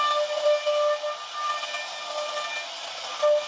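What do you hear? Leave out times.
CNC router spindle milling grooves in a wooden door panel: a high whine over a hiss of wood being cut.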